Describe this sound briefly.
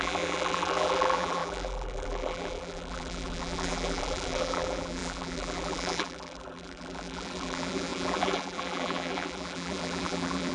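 Excavator-mounted vibratory hammer (vibro sinker) running steadily as it drives a steel sheet pile into the ground, a dense mechanical buzz over the excavator's engine.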